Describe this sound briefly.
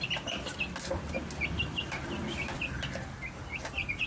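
A flock of young chickens peeping and clucking softly as they feed, with frequent sharp clicks of beaks pecking at a feed dish.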